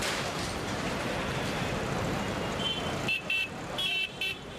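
Backhoe loader running and breaking up a shop front, a dense wash of machine and demolition noise. From a bit under three seconds in, four or so short, high horn toots sound.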